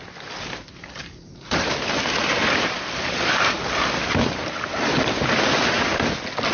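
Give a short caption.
Dry banana leaves and stem sheaths crackling and tearing as they are stripped from a banana plant, with about eight sharp cracks at irregular intervals as pieces snap or are chopped.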